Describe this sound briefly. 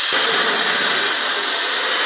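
Handheld hair dryer blowing a steady rush of air while drying long hair.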